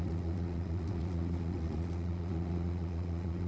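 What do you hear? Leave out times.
A 1999 NovaBus RTS transit bus with a Cummins ISC diesel engine, heard from on board as a steady low engine drone.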